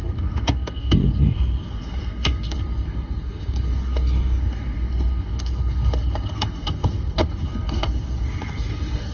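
Screwdriver working the screw terminals of a car amplifier's speaker-output block, with scattered sharp clicks of metal on metal, over a steady low rumble.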